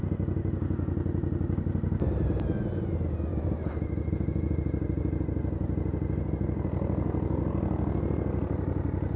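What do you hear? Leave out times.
A motorcycle engine running steadily at low revs, heard close up from the rider's own bike.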